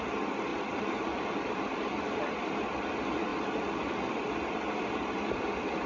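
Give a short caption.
Steady room noise: an even, unchanging hiss and low hum with no distinct events.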